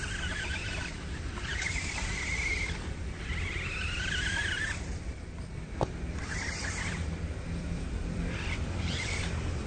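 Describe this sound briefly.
Small electric motor of a 1:24-scale 4WD RC toy car whining in repeated short runs, the pitch gliding up and down as it speeds up and slows, over a steady low rumble.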